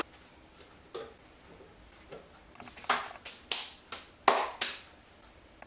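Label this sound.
kitchen utensils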